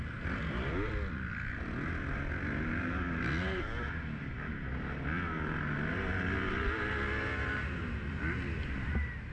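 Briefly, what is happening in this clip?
Yamaha YZ450F single-cylinder four-stroke dirt bike engine revving up and falling back over and over as the rider accelerates, shifts and brakes around a motocross track. A steady low wind rumble on the helmet-camera microphone runs underneath.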